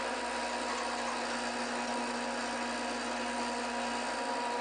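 Drill press motor running steadily while its twist bit bores a bolt hole down through a 3/4 inch MDF fence piece.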